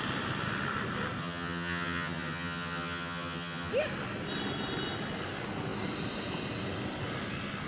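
Steady outdoor background noise with a low hum, with one short rising call about three and a half seconds in.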